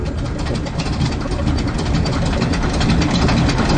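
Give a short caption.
Rapid clicking and crackling over a low hum, growing steadily louder: a home-built microwave-oven time machine powering up.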